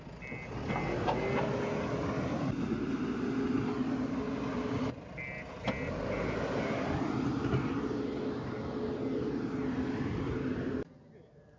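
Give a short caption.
JCB 3DX backhoe loader's diesel engine working under load as its front bucket pushes and levels loose dirt, the engine pitch rising and settling. Its reversing alarm sounds in short bursts of rapid beeps a few times.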